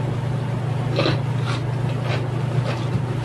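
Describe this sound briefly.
Close-miked chewing: irregular wet mouth clicks and smacks, about eight or nine of them, over a steady low hum.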